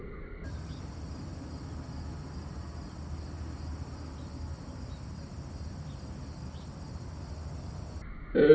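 A rooster's crow, played in slow motion so it sounds deep and drawn out, fades away at the start. A long faint stretch of steady high-pitched noise follows. Just before the end, another slowed crow begins loudly.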